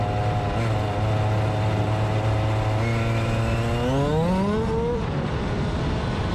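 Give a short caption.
Onboard sound of a fifth-scale RC rally car driving on a paved road. Its motor holds a steady pitch.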